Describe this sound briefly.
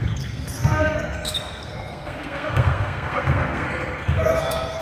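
Basketball game on a hardwood gym floor: a basketball bouncing with dull thumps, and sneakers squeaking in short high chirps several times as players cut and stop.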